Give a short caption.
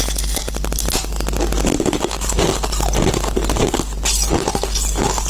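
Crunching ice: a block of frozen coloured ice being bitten and chewed, a dense run of irregular sharp crunches, over a low steady hum.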